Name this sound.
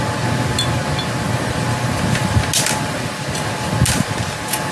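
wrench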